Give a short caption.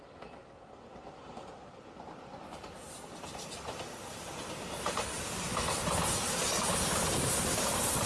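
Five-car electric limited express train passing by, building up, peaking and fading away, its wheels clacking rhythmically over the rail joints.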